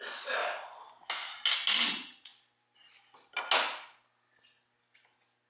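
Wooden frame pieces knocking and scraping against a metal-topped workbench as a mitred frame is handled and laid down: a few short clattering knocks and slides, loudest about one and a half seconds in and again about three and a half seconds in.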